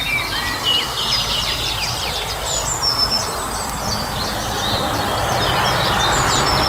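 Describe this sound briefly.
Outdoor ambience of songbirds singing and calling, many short chirps and whistles.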